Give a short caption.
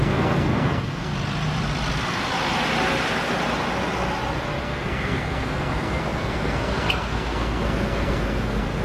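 Jet airliner engines at take-off power, a Boeing 737 and an Airbus A320 climbing away. The sound is a loud, continuous rush of noise that swells and fades as each aircraft passes.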